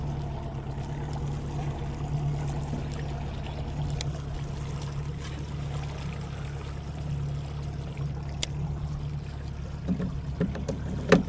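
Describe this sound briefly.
60 hp outboard motor running at low trolling speed, a steady low hum. A few sharp knocks and clicks of handled gear in the boat.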